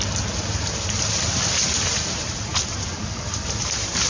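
Steady outdoor background noise, a low rumble with a hiss on top, broken by a few short clicks in the middle.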